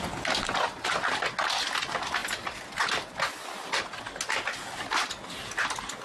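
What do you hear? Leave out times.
Plastic polarizer film crackling and crinkling irregularly as it is peeled by hand off a laptop LCD panel's glass.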